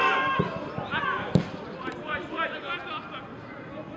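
Footballers shouting to each other during play, with a sharp thud of a football being kicked about one and a half seconds in, louder than the voices, and a smaller knock about half a second in.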